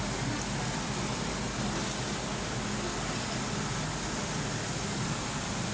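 Steady hum and noise of an MTR M-Train standing at an underground platform with its doors open: the train's air-conditioning and onboard equipment running, mixed with the station's ventilation.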